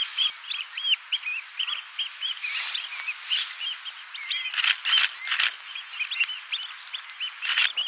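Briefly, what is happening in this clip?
A crowd of Eurasian oystercatchers giving shrill, overlapping piping calls in quick succession.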